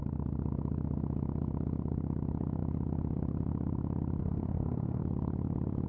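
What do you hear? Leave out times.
Harley-Davidson Breakout's V-twin engine running on the road, a steady low exhaust note.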